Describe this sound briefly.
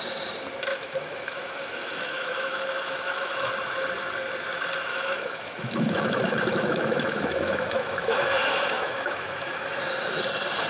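Scuba diver breathing through a regulator underwater.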